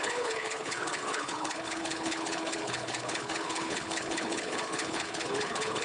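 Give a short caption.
Small vintage Lister stationary engine running steadily, with a rapid, even mechanical clatter.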